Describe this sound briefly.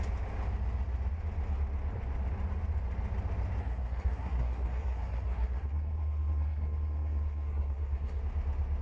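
T-40 tractor's air-cooled four-cylinder diesel running steadily at low revs, heard from inside the cab, with the NSh-50 hydraulic gear pump working the front loader off it.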